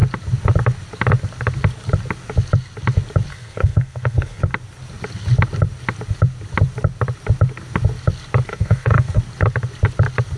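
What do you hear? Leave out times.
A kayak under way on the water.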